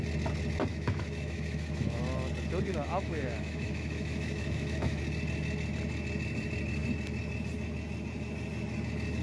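Fishing boat's engine idling steadily, with a few sharp knocks about half a second in and faint voices in the background.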